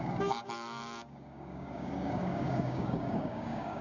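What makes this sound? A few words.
truck horn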